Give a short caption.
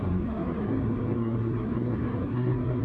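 Subaru BRZ's 2.0-litre flat-four engine and road noise, heard from inside the cabin while driving.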